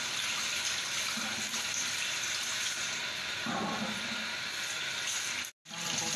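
Kitchen tap running into a stainless steel sink as cut pieces of grouper are rinsed under the stream: a steady rush and splash of water, louder for a moment about three and a half seconds in. The sound breaks off for an instant near the end.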